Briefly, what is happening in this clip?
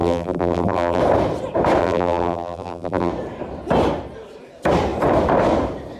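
Wrestlers' bodies hitting the ring canvas.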